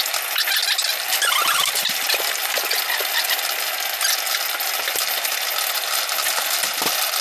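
Two small saucepans boiling on a stovetop, one of oils with beeswax melting in it and one of a water mix, giving a steady crackling bubble with many small pops. A spoon stirring clinks against a pan at the start and again near the end.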